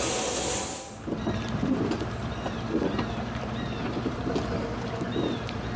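Gravity-feed paint spray gun hissing as it sprays, cutting off about a second in. After that, quieter outdoor air noise with faint short, high chirps repeating every second or so.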